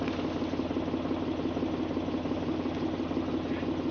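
Farm tractor's diesel engine idling steadily with an even, low pulse.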